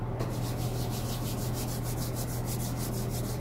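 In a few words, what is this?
hands rubbing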